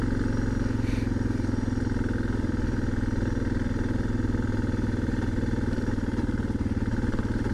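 Suzuki DR650's single-cylinder engine running at a steady, even pitch as the motorcycle is ridden at an unhurried pace, without revving.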